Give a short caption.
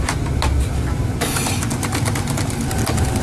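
Toshiba laptop keyboard clicking as someone types, the keystrokes coming irregularly one or two at a time over a low steady rumble.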